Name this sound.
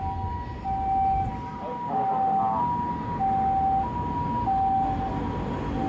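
ambulance siren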